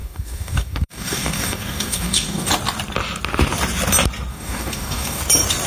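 Scattered clicks, taps and scuffs of climbing gear and shoes against sandstone rock as climbers move down a narrow slot canyon, with handling noise on the phone's microphone. The sound cuts out briefly about a second in.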